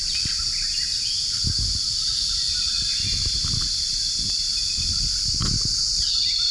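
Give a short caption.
Tropical forest ambience: a steady, high insect drone with scattered short bird chirps.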